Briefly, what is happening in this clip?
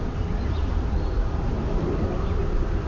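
Outdoor ambience.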